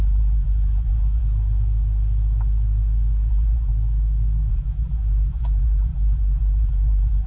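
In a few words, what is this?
boat engine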